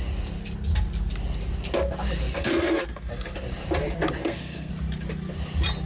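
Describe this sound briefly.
Metal wrenches and sockets clinking and clattering against each other and on the engine.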